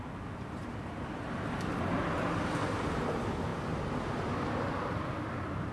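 A car driving past, its rushing tyre and engine noise swelling about one and a half seconds in and fading near the end.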